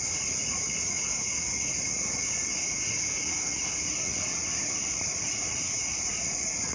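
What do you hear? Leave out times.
Insects trilling steadily on a high pitch.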